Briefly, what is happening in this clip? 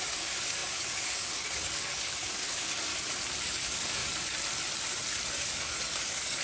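Heavy rain pouring steadily, with runoff streaming off the edge of a roof that has no gutters.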